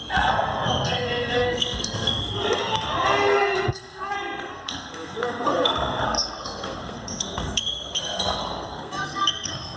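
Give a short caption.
Basketball game in a gym: a ball dribbled on the hardwood court amid players and spectators calling out, echoing in the large hall.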